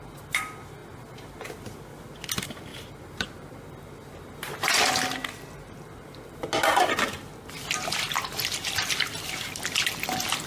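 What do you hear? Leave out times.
Wet slices of raw papaya being lifted by hand out of salt water in a steel bowl.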